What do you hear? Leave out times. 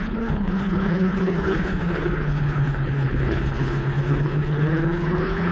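Racing motorcycle engine heard from its own onboard camera at speed.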